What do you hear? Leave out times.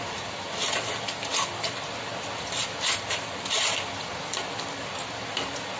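A steel spoon scraping and pressing wet ground crab-leg paste against the mesh of a plastic strainer, straining out the juice. The short, irregular scrapes and squelches sit over a steady hiss.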